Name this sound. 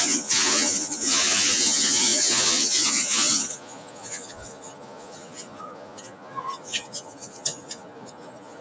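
paper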